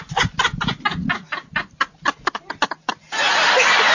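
A woman laughing hard in rapid, even bursts of about five a second that trail off. About three seconds in, the sound cuts to another recording with steady background noise, and a new run of laughter starts.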